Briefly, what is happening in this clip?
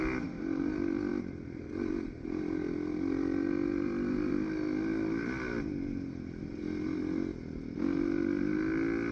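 Dirt bike engine being ridden, revving up and easing off in repeated surges, its pitch rising and falling with the throttle.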